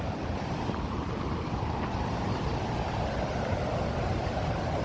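Steady rushing of a waterfall's whitewater rapids, an even noise with a deep rumble underneath.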